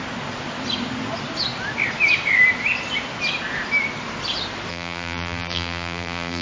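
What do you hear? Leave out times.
Small birds chirping and singing in irregular short calls over a steady outdoor background hiss.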